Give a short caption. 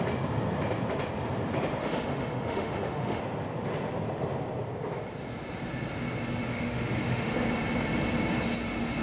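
Long freight train of container wagons running past on slab track, its wheels clacking over the rail joints in a quick, irregular run of clicks.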